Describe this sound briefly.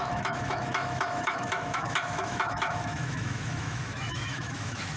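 An engine idling steadily, with repeated metal taps and clinks from a hand tool worked against the concrete mixer's steel frame and wheel.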